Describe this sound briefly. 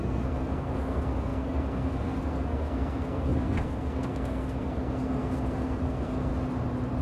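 Truck's diesel engine running steadily at cruising speed with road noise, heard from inside the cab.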